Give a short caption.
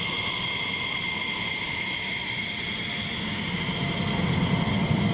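F-16 Fighting Falcon jet engines running on the ground, a steady loud whine made of several high tones over a rushing noise.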